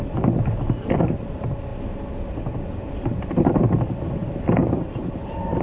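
Inside a Bogdan T90110 trolleybus on the move: the steady noise of the ride with the body rattling and knocking over the road surface a few times, under a faint steady electric whine. A higher steady tone comes in near the end as the trolleybus slows for a stop.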